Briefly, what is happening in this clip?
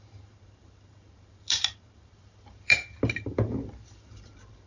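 Metal spoon clinking against dishes while a rasgulla is moved into a ceramic bowl.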